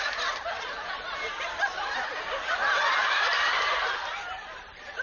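Live audience laughing, many voices at once, the laughter swelling about three seconds in and then easing off.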